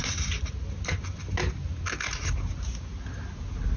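Scissors snipping off the excess end of a strip of washi tape: several short, faint snips over the first couple of seconds.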